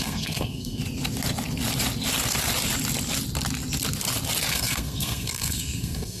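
Dry leaf litter crackling and a wild mushroom being handled, pulled up and its stem cut through with a small knife: a run of small crisp snaps and crunches that dies down near the end.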